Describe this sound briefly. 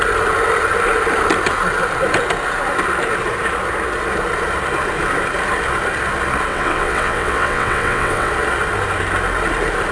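Garden-scale model train running steadily along its track, a continuous mechanical running noise with occasional sharp clicks.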